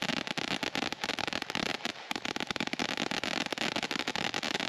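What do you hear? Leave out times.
Miracle Fireworks animal-themed ground fountain (Wesley Whale) burning.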